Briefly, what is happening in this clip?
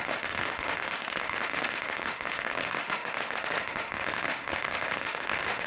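Firecrackers going off in a dense, continuous crackle of very rapid pops.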